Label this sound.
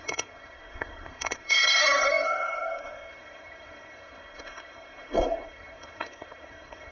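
metal clang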